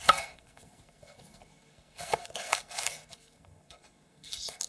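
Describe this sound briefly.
Chef's knife cutting a red chilli on a wooden cutting board.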